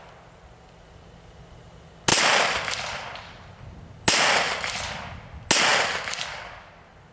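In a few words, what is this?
handgun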